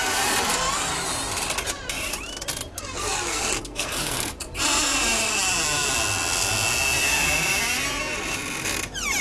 sea room, Novigrad, Croatia - moody tales
built in closet, open windows
16 July 2013